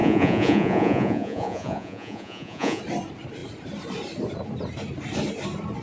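Suburban electric local train in motion, heard from the open carriage doorway: a loud rumble and rattle of wheels on track, loudest for the first second and a half, with sharp clacks now and then.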